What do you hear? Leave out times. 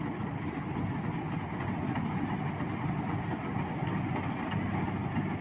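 Rice combine harvester running as it cuts the crop, a steady engine and machinery noise.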